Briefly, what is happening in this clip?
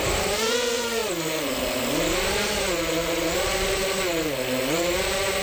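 FPV racing quadcopter's electric motors and propellers whining, heard from the camera on the drone itself.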